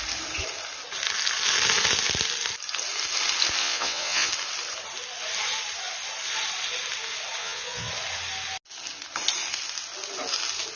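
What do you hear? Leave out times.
Eggplant slices frying in a pan in a little vegetable oil.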